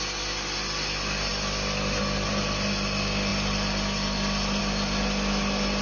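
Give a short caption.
Automatic screw-and-washer assembly machine running: its vibratory bowl feeders hum steadily under a dense hiss of rattling parts.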